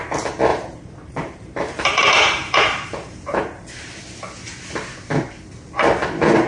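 Pencil scratching on paper in short, irregular strokes, with light knocks and rustles against the tabletop. The loudest scratching comes about two seconds in.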